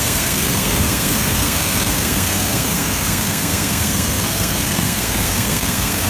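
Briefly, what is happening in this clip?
Little Mashel Falls' waterfall rushing in a steady, loud roar of falling water, heard from right behind the curtain of water.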